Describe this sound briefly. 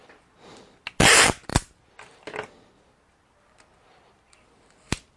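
Handling knocks from a laptop chassis and its plastic parts.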